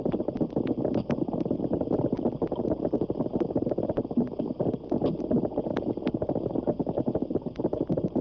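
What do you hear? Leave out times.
Underwater recording of a school of 200 or more sea catfish sounding together: a dense, continuous bubbling crackle of many small clicks, like a coffee percolator.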